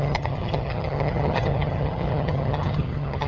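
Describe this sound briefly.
Clicks and rattles from the pull-out block and metal cover of an outdoor AC disconnect box as the shutoff is plugged back in, over a steady low rumble.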